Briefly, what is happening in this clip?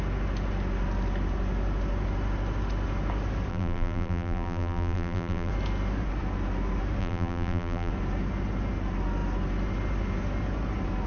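Crane truck's engine running steadily under load, driving the hydraulic loader crane as it handles cut brush and logs, with a few sharp knocks of wood and steel.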